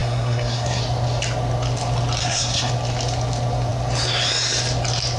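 Biting into and chewing a crispy, crunchy barbecue chicken wing close to the microphone, the crunch loudest about three and a half seconds in, over a steady low hum.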